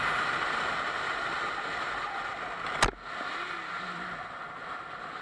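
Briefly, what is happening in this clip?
Motorcycle riding at highway speed, heard from the rider's camera: a steady rush of wind over the microphone with the engine running underneath.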